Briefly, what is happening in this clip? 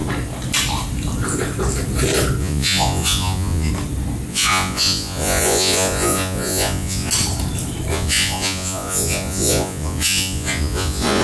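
Close-up eating sounds of a person eating rice noodle soup with chopsticks.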